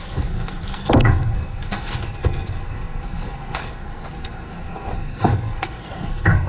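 Loose building stones knocking and clattering against each other as they are handled and set down on a scaffold, a few irregular sharp knocks with the loudest about half a second in.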